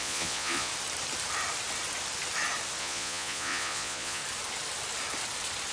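Steady rain falling, a rain ambience from the anime's soundtrack.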